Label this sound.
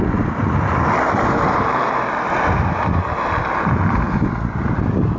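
wind noise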